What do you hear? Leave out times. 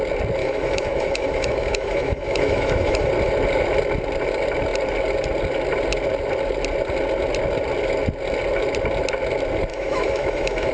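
Steady riding noise picked up by a camera mounted on a moving bicycle: wind on the microphone and tyre noise on the road, dipping briefly a few times.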